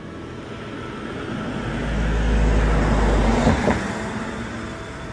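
A motor vehicle passing by with a deep rumble. It grows louder to a peak about one and a half to three and a half seconds in, then fades.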